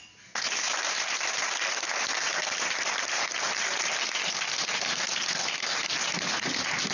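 A whistle blown in two short blasts, then a small audience applauding steadily for several seconds.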